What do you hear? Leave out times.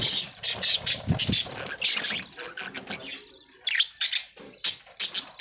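A flock of budgerigars chirping and chattering in short, sharp calls that come in quick clusters.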